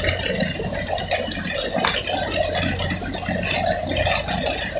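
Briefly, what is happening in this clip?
Steady low machinery hum of a large container ship moving past slowly, with a wavering mid-pitched wash of noise over it.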